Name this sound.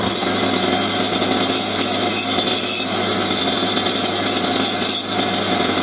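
wood lathe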